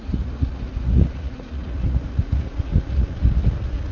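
Wind buffeting the microphone of a camera riding on a moving mountain bike: irregular low rumbling gusts, with a faint steady hum under them.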